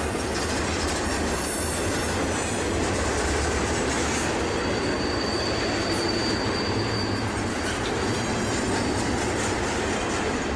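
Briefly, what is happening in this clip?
Loaded double-stack container well cars of a CSX intermodal freight train rolling past, a steady rumble of steel wheels on rail with a few brief high wheel squeals.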